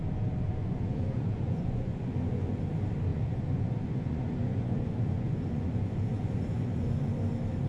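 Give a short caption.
Case IH tractor engine running steadily under way in a corn field, with a combine harvesting close ahead.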